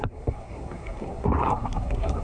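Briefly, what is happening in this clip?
Ducklings paddling and dabbling at the water surface, heard from underwater: a steady low rumble with scattered splashes and knocks.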